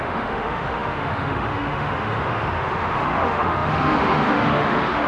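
Road traffic noise: a steady rush of passing cars that swells a little in the last couple of seconds.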